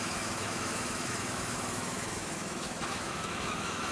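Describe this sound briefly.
Motorcycle engine running while riding, its pitch changing a few times with throttle and gears, under a steady rush of wind noise.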